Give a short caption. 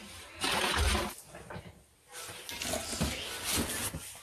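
Household items being handled and moved about in a small laundry room: a series of knocks, clatters and rustles.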